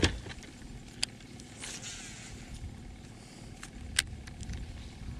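Bow-mounted electric trolling motor running with a low, steady hum, and two sharp clicks about a second and four seconds in.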